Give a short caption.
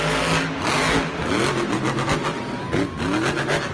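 Grave Digger monster truck's supercharged V8 engine revving hard over and over, pitch climbing and dropping with each burst of throttle, as the truck drives, wheelies and jumps on the arena dirt.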